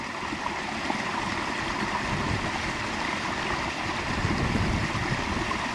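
Small brook pouring over a little stone dam into a pool, a steady splashing rush of falling water.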